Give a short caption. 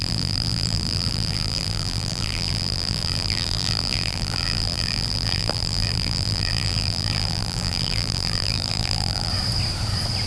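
A steady, high-pitched chorus of summer insects, with scattered short chirps and a low background rumble.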